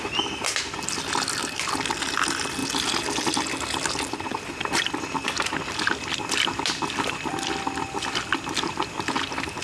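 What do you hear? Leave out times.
Hands squeezing and tossing shredded raw vegetables in a bowl: a wet crunching and squishing with many small crackles and a few sharper clicks.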